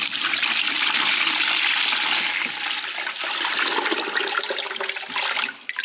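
Water pouring from a 5-litre plastic canister into a plastic bucket, a steady splashing stream that stops about five and a half seconds in.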